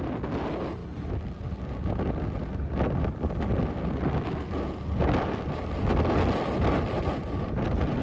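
Wind buffeting the microphone on a moving motorcycle, over a steady low rumble of engine and road noise.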